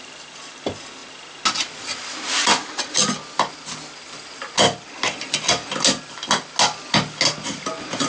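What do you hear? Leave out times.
Small metal engine parts clinking and knocking as they are handled and pried apart during engine teardown.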